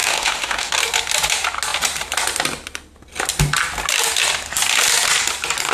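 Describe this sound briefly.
Thin clear plastic lid of a takeaway food box being unclipped and pulled off.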